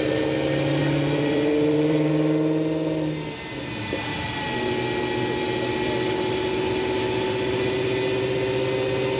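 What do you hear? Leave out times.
Volkswagen Passat B5.5's 4.0-litre 72° W8 engine, breathing through an aftermarket exhaust, running on a chassis dyno.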